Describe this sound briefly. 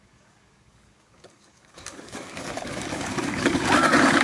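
Plastic wheels of a kid's low three-wheeled ride-on trike rolling and rattling over grass, getting steadily louder as it comes closer.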